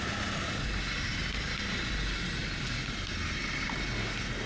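Mitsubishi Montero Sport driving slowly over a dirt campground track, heard through an open window: a steady low engine and tyre rumble with a few faint ticks from the gravel.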